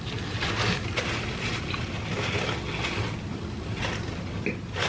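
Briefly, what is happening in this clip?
A person chewing a biscuit close to the microphone: irregular wet mouth sounds, smacks and small clicks, over a low steady hum.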